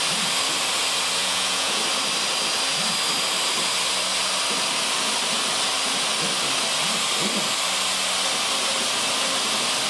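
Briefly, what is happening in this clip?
Craftsman 2 hp router on a CNC Mogul machine, running steadily with a high hissing whine as a 1/16-inch tapered ball-nose bit carves letters into cedar.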